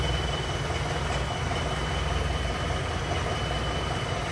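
Wheeled tractor's diesel engine idling steadily, a dense low rumble with a thin steady high whine over it.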